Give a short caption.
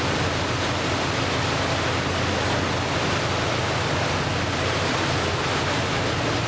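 Passenger boat M/S Ramsö under way: a steady rushing wash of water along the hull, with a low, even engine drone beneath it.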